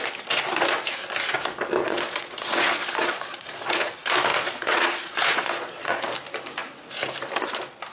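Pages of a glossy Mickey Mouse comic magazine being turned one after another, paper rustling and flapping in a string of irregular quick swishes.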